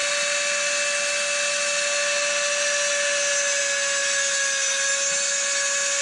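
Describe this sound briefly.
Corded Dremel rotary tool with a round 80-grit silicon carbide tip, grinding a small piece of antler.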